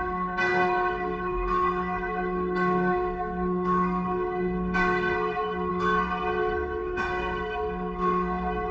leipzig, nathanaelkirche, 12 uhr
1. september 2011, 12 uhr mittags läutet die nathanaelkirche.